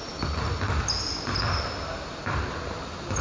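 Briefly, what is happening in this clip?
A basketball bouncing on a court.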